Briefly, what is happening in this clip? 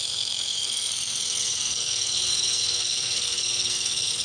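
Electric 450-size RC helicopter (EXI 450 Pro) spooling up.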